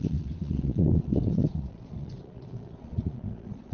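Fingers scratching through lawn grass close to the microphone: low, uneven rustling and scraping, heaviest about a second in, then softer.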